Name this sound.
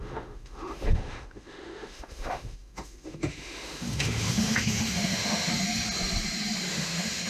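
thump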